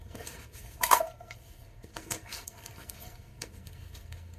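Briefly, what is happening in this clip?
Packing materials being handled and torn while a potted plant is packed.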